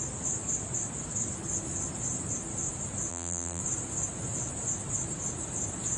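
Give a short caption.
Crickets chirping in a steady, fast-pulsing high trill.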